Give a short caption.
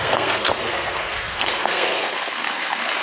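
Shallow creek flowing over a rocky streambed, a steady rushing and trickling of water.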